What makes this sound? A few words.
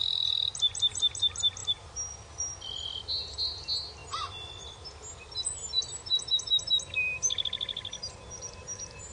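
sheep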